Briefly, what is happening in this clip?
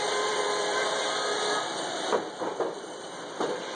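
Sawmill machinery running as cottonwood boards move through on the roller conveyors and chain deck.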